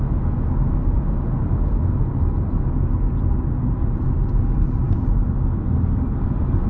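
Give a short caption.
Inside the cabin of an Audi A4 B9 with a 2.0-litre four-cylinder turbo petrol engine and automatic gearbox, cruising at highway speed: a steady low rumble of tyre, road and engine noise.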